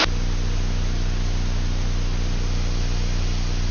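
Piston engine and propeller of a light airplane running steadily in the climb: a constant low drone with an even hiss over it.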